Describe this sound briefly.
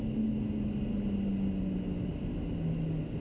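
Cockpit noise of a private jet slowing on the runway after landing: a steady hum and faint whine, with a low tone that drops steadily in pitch as the aircraft decelerates.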